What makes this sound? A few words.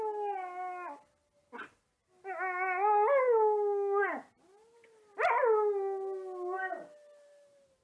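dog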